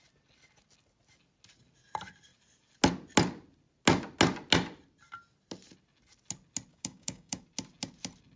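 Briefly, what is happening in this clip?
Hammer tapping steel nails into a wooden board.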